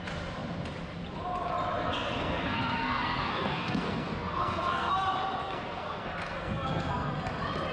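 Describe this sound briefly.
Floorball being played in a large, echoing sports hall: sharp clacks of sticks and the plastic ball, mixed with players' indistinct calls and shouts.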